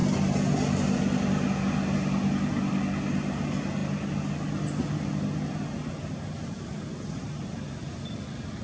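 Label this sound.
vehicle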